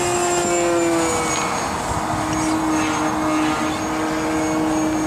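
ParkZone VisionAire RC plane's electric motor and propeller running in flight, a steady pitched hum whose pitch drops slightly about half a second in, then holds.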